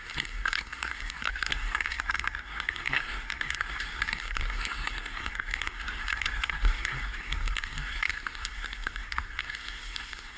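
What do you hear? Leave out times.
Orange 223 downhill mountain bike ridden fast over rough, rocky ground, heard from a helmet camera: steady wind rush on the microphone with constant rattling and sharp knocks from the bike.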